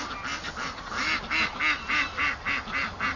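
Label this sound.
duck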